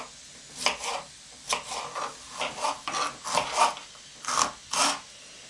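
Kitchen knife slicing zucchini into thin strips on a wooden cutting board: faint, short cutting strokes, about two a second.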